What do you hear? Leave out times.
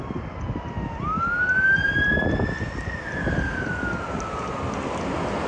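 Emergency vehicle siren on a slow wail.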